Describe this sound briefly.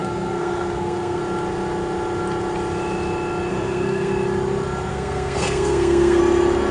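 Bosch IDS 2.1 inverter heat pump running: a steady hum made of several tones.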